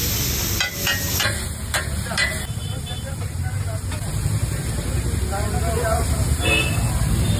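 Metal spatula scraping and knocking on a large flat iron griddle while tomato-onion masala sizzles on the hot plate. About five sharp clanks come in quick succession a half to two seconds in; after that the sizzling goes on more quietly.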